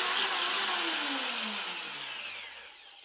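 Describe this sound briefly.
Einhell TC-ID 720/1 E 720-watt impact drill boring into concrete with the largest bit of its kit.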